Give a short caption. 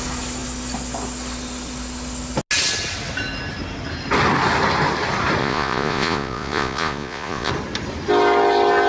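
A train slamming into a truck.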